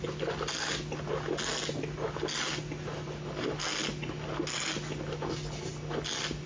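A wine taster slurping a mouthful of white wine, drawing air through it with his lips in about six short, hissing slurps roughly a second apart, to aerate the wine.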